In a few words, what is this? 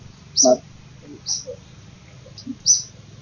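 bird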